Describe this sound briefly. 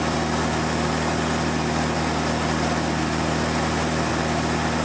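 Van's RV-6 light airplane's piston engine and propeller running steadily in flight, heard from inside the cockpit as a loud, even drone.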